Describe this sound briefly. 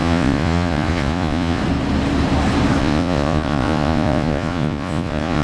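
Boat engine running steadily close by, a low rumble with a steady hum.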